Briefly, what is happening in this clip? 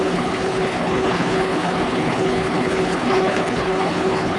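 Steady machine hum made of several held low tones, with scattered faint clicks.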